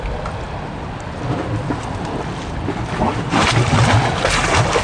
In the dock, Sound wave, Zoom H4n+ Rode NT4
New Taipei City, Taiwan, November 2011